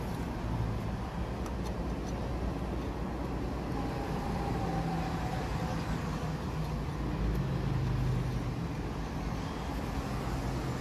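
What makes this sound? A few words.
road traffic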